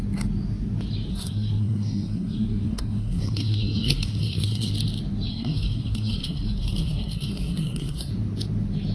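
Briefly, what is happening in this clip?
Metal spatula spreading and smoothing soft cream makeup in a compact pan: faint soft scrapes.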